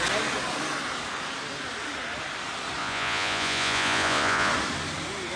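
A road vehicle passing: its noise builds to a peak about three-quarters of the way through and then eases off, over faint background voices.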